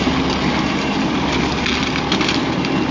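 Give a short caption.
Diesel engine of a compact track loader running steadily under load while its grapple grabs and shoves felled trees, with wood cracking and splintering in a few sharp snaps.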